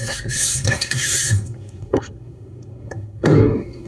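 Plastic pump cap of a Chapin Tri-Lock sprayer being twisted in the tank neck: a rasping rub of plastic on plastic for about the first second and a half, then a small click and, near the end, a sharp knock.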